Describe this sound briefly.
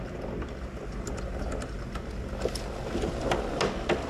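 Redcat Ascent RC rock crawler climbing over rocks.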